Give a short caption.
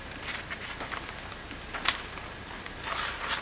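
Paper pages of a handmade journal rustling and crinkling as they are handled and turned.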